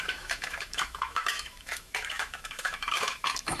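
Clear plastic cassette cases being moved about and set down on a table: a run of irregular light clicks and clatters of hard plastic.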